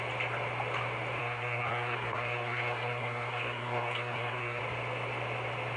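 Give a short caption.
Sink tap running steadily, filling a sink with lukewarm water.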